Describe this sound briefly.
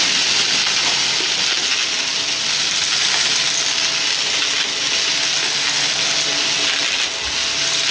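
Vacuum cleaner running over carpet scattered with crunchy debris, a dense crackle as the bits are sucked up over a steady motor tone.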